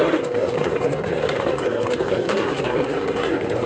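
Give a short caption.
Tractor engine running steadily while pulling a potato harvester, with a steady mechanical rattle from the machinery.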